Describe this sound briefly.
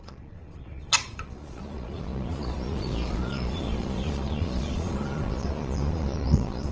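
Sharp plastic clicks and taps as a flip-top water bottle's hinged lid and straw cap are handled.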